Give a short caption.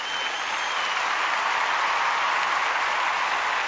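Large theatre audience applauding.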